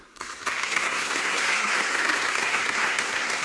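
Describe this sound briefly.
Audience applauding in a hall.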